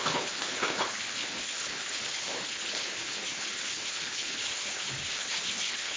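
Food frying in a pan with a steady sizzle; the pan holds pinakbet of pork belly and vegetables still cooking. A few light clicks near the start.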